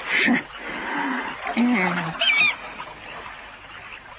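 Short honking calls of waterfowl, with a brief warbling high chirp about halfway through. A short rushing burst comes near the start.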